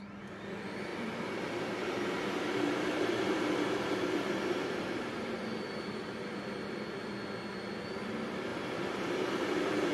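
Philips FC9924 Marathon Ultimate canister vacuum cleaner's motor switching on from the handle's remote buttons and spinning up over about three seconds to a steady whir. Its speed drops a little midway, then rises again near the end, as the suction setting is changed from the repaired remote-control handle.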